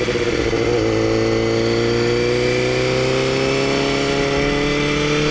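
Suzuki GSX-R600 inline-four engine running in first gear, its pitch rising slowly and steadily as the bike gains speed. Just before the end it revs sharply up and drops back as the throttle is snapped open to lift the front wheel for a wheelie.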